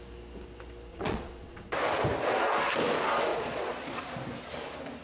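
Hands handling a bent-laminated wooden leg on a hardboard template: two light knocks, then a couple of seconds of rustling scrape with one sharp click, fading away.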